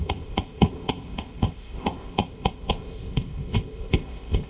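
Apple Pencil tip tapping and sliding on an iPad's glass screen as short fur strokes are drawn: a run of faint quick clicks, about four or five a second.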